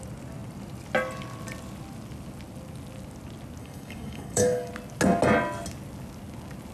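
Hot pot broth simmering with a steady low hiss, while noodles are added and a stainless steel bowl clanks against the pot. There is one ringing clank about half a second in, then a few louder ringing clanks around four and a half seconds in.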